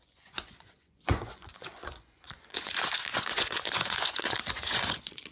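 A baseball card pack's wrapper being torn open and crinkled, a dense crackling that lasts about two and a half seconds. A sharp knock comes about a second in, before the tearing.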